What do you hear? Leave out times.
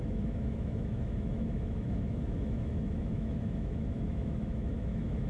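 Goodman gas furnace running at low fire, its burners and draft inducer motor making a steady low rumble with a constant hum.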